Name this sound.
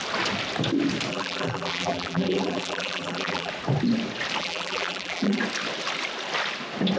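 water lapping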